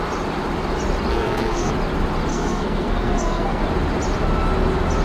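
Vehicle noise that fades steadily away, with a short high chirp repeating every second or so.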